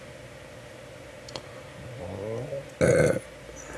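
A man's single short, guttural "uh" from the throat about three seconds in, loud against an otherwise quiet room.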